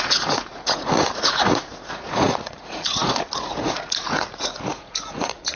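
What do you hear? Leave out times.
Crushed ice being bitten and chewed right at a clip-on microphone.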